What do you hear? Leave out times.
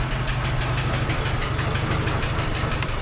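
Farmall H tractor's four-cylinder engine idling with a steady, regular knock.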